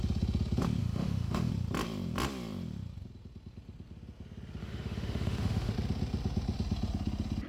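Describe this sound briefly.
Dirt bike engine under way on a sealed road, repeatedly revving up and easing off so its pitch rises and falls.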